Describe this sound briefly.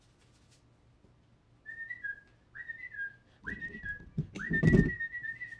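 A man whistling a short tune in several brief phrases.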